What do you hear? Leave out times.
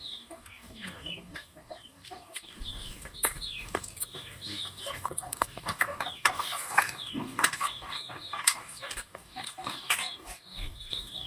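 Chickens calling: a run of short, high, falling peeps repeated over and over, with clucking and scattered clicks and knocks.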